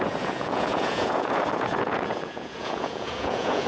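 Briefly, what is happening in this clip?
Jet noise of an Airbus A321-211 on approach with its gear down, its CFM56 engines a rushing sound that rises and falls in gusts, with wind buffeting the microphone.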